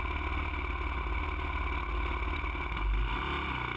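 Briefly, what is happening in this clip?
Dirt bike engine running at a steady idle.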